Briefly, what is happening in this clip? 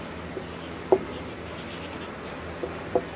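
Marker pen writing on a whiteboard: about five short, sharp strokes of the tip on the board, over a steady low hum.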